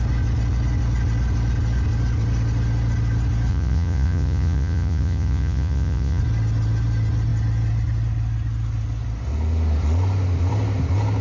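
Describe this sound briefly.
Fox-body Ford Mustang engine idling steadily after sitting unstarted for about two and a half years.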